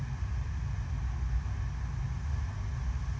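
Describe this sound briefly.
Steady rush of pumped water streaming over an artificial sheet-wave surf machine, with a heavy, even low rumble under it.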